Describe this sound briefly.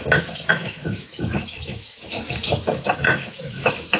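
Stone pestle working a chili paste in a stone mortar (cobek and ulekan).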